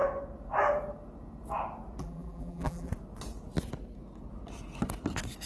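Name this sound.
dog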